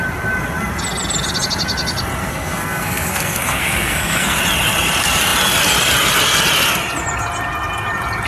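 Traxxas TRX-4 Bronco RC crawler's electric drivetrain and tyres pushing through grass and brush, a hissing rush that builds as it comes close and cuts off suddenly about six and a half seconds in.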